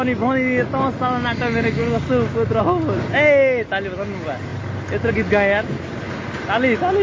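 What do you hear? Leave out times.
Men's voices close to the microphone, over a low hum of road traffic.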